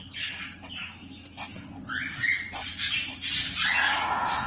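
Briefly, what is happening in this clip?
Cockatiel nestlings calling in the nest box: a run of short raspy squawks.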